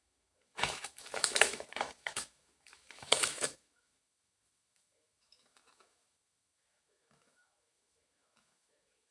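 Potato chip bag crinkling as it is handled, in two bursts, the first about half a second in and lasting over a second, the second shorter.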